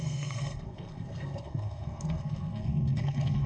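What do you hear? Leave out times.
Underwater recording of a scuba diver breathing through a regulator.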